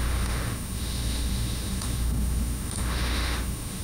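A few faint, scattered clicks of a computer mouse over near silence.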